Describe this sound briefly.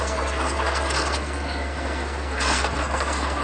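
Mini bulldozer's engine running steadily with a deep drone. A wavering high-pitched whine and scattered clanks sound over it.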